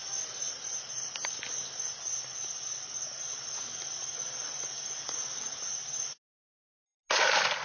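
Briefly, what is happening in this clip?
Crickets and other night insects chirring in a steady, high pulsing trill.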